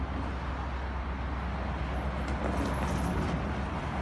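Street traffic noise with a steady low rumble, a car pulling away across the railroad crossing.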